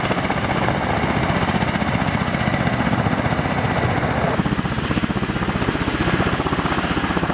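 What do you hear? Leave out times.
Kamov Ka-52 Alligator attack helicopter running, its coaxial rotors and turbine engines making a steady loud noise.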